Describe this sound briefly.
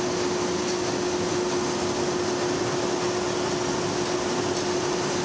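Class 37 diesel locomotive heard from inside its cab while running along the line: a steady, loud engine and running noise with one constant hum that holds unchanged throughout.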